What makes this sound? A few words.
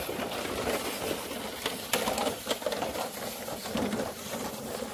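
rustling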